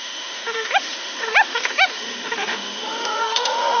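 A cat calling: a few short chirping calls, then from about three seconds in a long meow that rises and then falls in pitch. A few light clicks sound over the meow.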